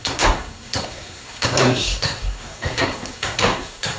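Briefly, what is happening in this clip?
Metal spoon knocking and scraping against a small pan while a breaded egg is turned and basted in hot frying oil.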